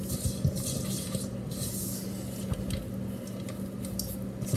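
Hands rolling soft dough into balls between the palms: soft, intermittent rubbing and squishing, over a steady low hum, with a light knock near the end.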